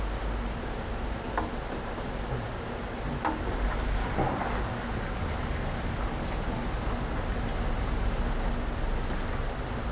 from/behind window, Mladinska, Maribor, Slovenia - rain, november
12 November 2014, ~15:00